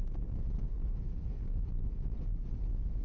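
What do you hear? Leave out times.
Car driving along a road: a loud, steady low rumble of road and wind noise.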